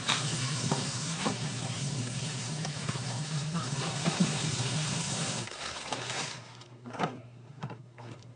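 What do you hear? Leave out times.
Food sizzling in a hot pan or on a grill, a steady hiss with scattered small crackles and taps over a steady low hum.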